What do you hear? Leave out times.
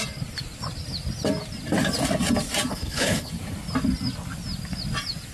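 Chickens clucking, with short high peeps repeating through most of the stretch, among scattered knocks and taps.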